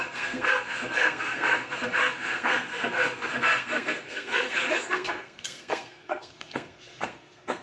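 Close-up eating noises of a metal spoon in a plastic bowl of rice porridge: a dense rasping scrape for about six seconds, then a run of short sharp clicks, two or three a second.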